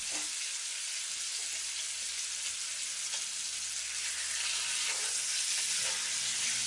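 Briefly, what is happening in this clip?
Chicken pieces sizzling in hot oil in a cast-iron Dutch oven.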